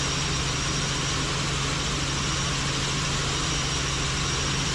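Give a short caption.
Helicopter in flight: a loud, steady drone of engine and rotor with a strong low hum, unchanging throughout.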